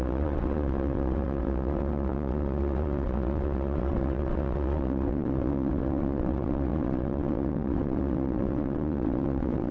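Aprilia RSV4 RF's V4 engine through an SC Project CRT exhaust with the catalytic converter removed, running loud at a steady cruise. Its pitch holds level, with no revving up or down.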